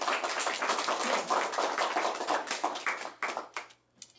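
Audience applauding, many hands clapping at once, thinning out and stopping near the end.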